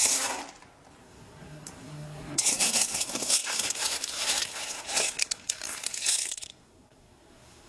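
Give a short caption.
Gravel coarse aggregate scooped out of a plastic bucket with a metal hand scoop.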